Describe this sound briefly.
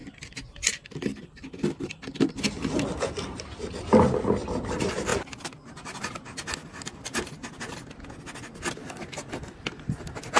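A utility knife blade scraping and shaving hardened filler off a plastic joint, in quiet, irregular scrapes and clicks.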